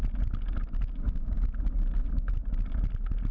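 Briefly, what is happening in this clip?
Wind rushing over the microphone of a camera on a Trek Remedy 9 full-suspension mountain bike descending fast on a rough dirt and stone trail, a steady low rumble. Dense, uneven clattering of the bike and its tyres over the bumps runs through it.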